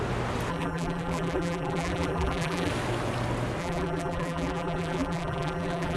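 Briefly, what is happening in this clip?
Steady rush of turbulent whitewater on a river below a dam, with a steady low hum underneath.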